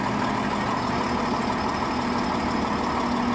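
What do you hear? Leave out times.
Heavy diesel machinery engine running steadily during a crane lift.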